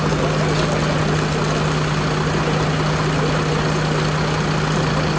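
Fire engine's engine idling with a steady, unchanging hum under a broad rushing noise.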